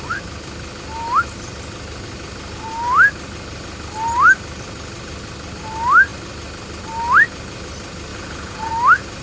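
A wild animal's whistled call repeated about eight times, each note a short rising whoop that swoops sharply upward, spaced a second or so apart over a steady low rumble.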